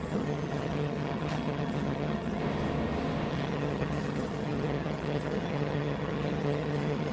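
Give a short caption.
Cabin sound of a 1990 Gillig Phantom transit bus with a Cummins L-10 diesel engine and Voith D863.3 automatic transmission under way, a steady low drone with road and body rattle.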